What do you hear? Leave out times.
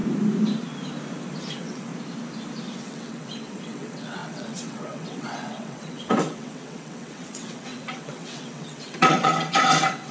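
Scattered knocks and clicks of metal and wood being handled.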